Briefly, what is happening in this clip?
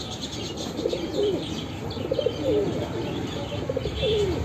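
Pigeons cooing over and over, each coo a short falling call.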